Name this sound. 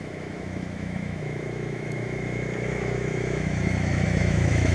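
footsteps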